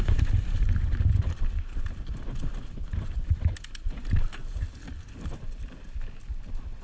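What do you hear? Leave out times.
Mountain bike rolling fast down a rough dirt singletrack, its tires rumbling over the ground and the bike rattling and knocking over roots and rocks.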